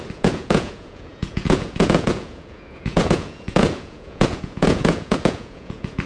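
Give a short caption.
Fireworks display.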